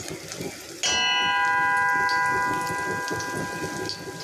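Batter frying softly in oil in an iron pan, with a light crackle. About a second in, a metal object is struck and rings out with a bell-like tone of several pitches that fades slowly over a few seconds.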